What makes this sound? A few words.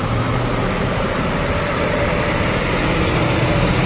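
dump truck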